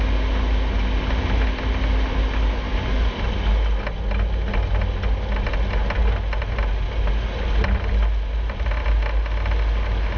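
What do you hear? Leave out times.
Front suspension and steering of a solid-front-axle four-wheel-drive heard from underneath while driving: a loud low road rumble with engine or drivetrain tones that rise, fall and hold.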